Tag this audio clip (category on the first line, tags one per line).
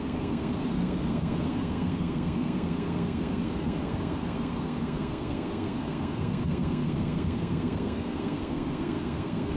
Soundscapes > Nature
weather-data
artistic-intervention
field-recording
modified-soundscape
Dendrophone
raspberry-pi
soundscape
natural-soundscape
alice-holt-forest
nature
phenological-recording
data-to-sound
sound-installation